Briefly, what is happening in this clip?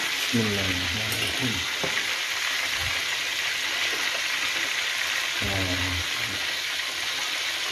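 Fish in coconut-milk chilli gravy sizzling steadily in an aluminium wok, simmered until the coconut milk splits and releases its oil. A metal spatula knocks against the wok a few times as the fish is turned.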